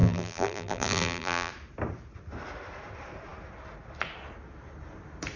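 Vinyl hood decal being worked by hand: a microfiber towel rubbing over the vinyl and the loose sheet rustling, loudest in a short burst about half a second in. After that it goes quiet, with a few faint ticks.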